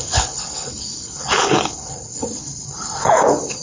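Steady high-pitched insect chorus in the background, with a few soft knocks scattered through it.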